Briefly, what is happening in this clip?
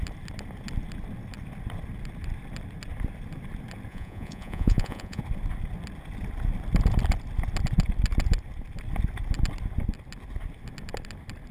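Mountain bike descending a dirt trail at speed, heard from a camera on the rider: a steady rumble of tyres on dirt with frequent rattles and knocks from the bike over bumps.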